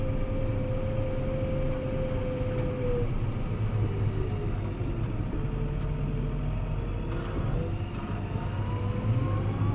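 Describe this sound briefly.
Fendt 724 Vario tractor's diesel engine running steadily, heard inside the cab while the tractor pushes snow with a front plough blade.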